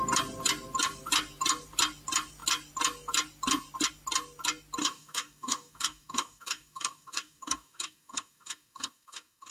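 A clock ticking, about three ticks a second, fading away gradually until it stops near the end. Under the first ticks, a faint held tone dies out.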